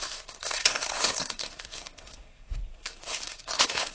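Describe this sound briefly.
Foil wrapper of a 2016 Panini Prizm Football jumbo trading-card pack crinkling as it is handled and opened.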